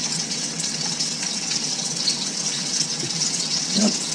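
Steady sizzle of battered chicken pieces deep-frying in hot oil, with fine crackles. A short low sound comes about three and a half seconds in.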